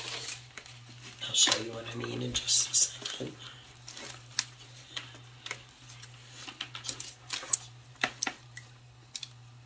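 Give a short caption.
Scattered light clicks and rustles of hands working satin ribbon around a cardboard tube and handling craft pieces, over a steady low hum.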